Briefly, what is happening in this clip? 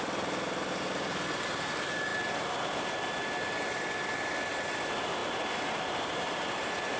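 Helicopter in cruise flight heard from inside the cabin: a loud, steady rush of rotor and engine noise carrying two thin, steady high whines.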